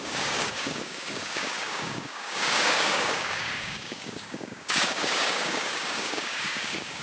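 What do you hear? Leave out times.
Small waves breaking and washing up onto a sandy shore.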